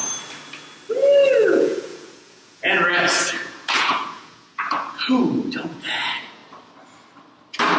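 A man breathing hard after an all-out rowing sprint: loud gasping exhales about once a second, with a long voiced groan about a second in.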